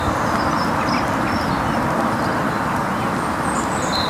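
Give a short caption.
Outdoor ambience: small birds chirping now and then over a steady hiss.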